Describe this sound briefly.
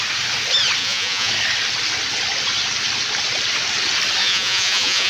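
Shallow water trickling and splashing, a steady hiss that grows slowly louder.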